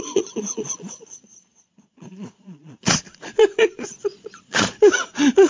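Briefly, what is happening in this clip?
A man laughing helplessly in fits.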